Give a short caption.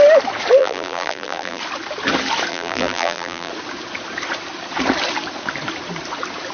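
Shallow mountain stream trickling over rocks while a person washes her head in it, with several splashes of water.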